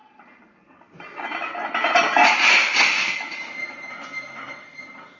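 Loaded barbell and steel plates clanking and rattling in a power rack, most likely as the bar is set back on the hooks after the squat, with a thin ring lingering after. It starts about a second in and fades toward the end.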